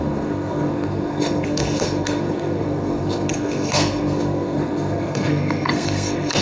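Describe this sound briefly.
A deck of tarot cards being shuffled by hand.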